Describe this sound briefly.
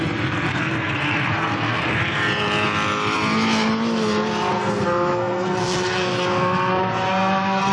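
Several sport compact race car engines running at high revs together, their pitch rising and falling over and over as the cars accelerate and lift around the track.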